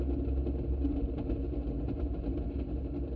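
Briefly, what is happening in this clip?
Railroad speeder (track motorcar) travelling along the rails.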